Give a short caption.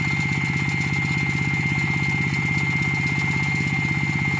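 A 38 HP diesel-powered floor saw running steadily under load as its diamond blade cuts wet concrete. The engine runs without a break, with a steady high whine over it.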